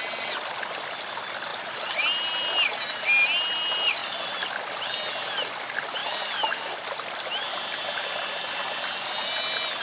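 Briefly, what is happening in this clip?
Small electric motors of a radio-controlled Caterpillar excavator model whining high and steady in many short runs that start and stop sharply as the arm and bucket move, over the constant trickle of water running into a garden pond.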